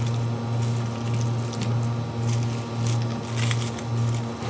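Beef noodle soup squishing and sliding out of a plastic takeaway bag into a bowl, with faint rustling of the bag. Under it runs a steady low hum that pulses regularly, a little under twice a second.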